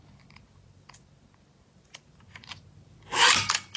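Paper trimmer cutting a strip of patterned paper: a few faint ticks of the paper and trimmer being handled, then a short, loud rasp of the blade sliding through the paper near the end.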